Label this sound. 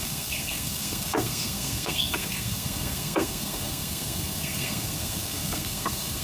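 workbench handling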